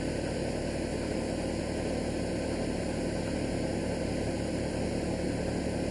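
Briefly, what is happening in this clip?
Class 33 diesel locomotive's Sulzer eight-cylinder engine, on a failed locomotive, running up with a rising whine and holding steady.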